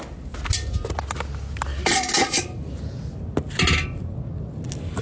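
Phone handling noise: a run of sharp clicks and knocks as the phone is moved and set down at court level. The loudest is a cluster of knocks about two seconds in, with another near four seconds.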